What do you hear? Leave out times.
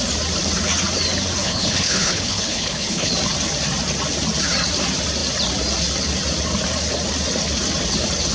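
Steady trickle of shallow stream water, with a low rumble under it for the first two-thirds and a few faint, brief high calls.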